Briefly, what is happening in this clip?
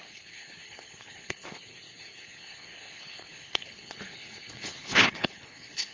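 Steady high-pitched chorus of night insects.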